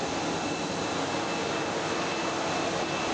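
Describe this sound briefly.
PVC profile extrusion line running: a steady, even machinery hum and hiss.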